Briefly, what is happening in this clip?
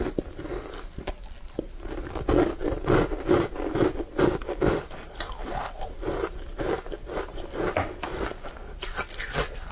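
Close-up crunching and chewing of crumbly green sweet ice, a rapid run of crisp crackles with each bite and chew.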